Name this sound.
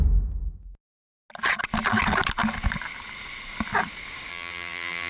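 water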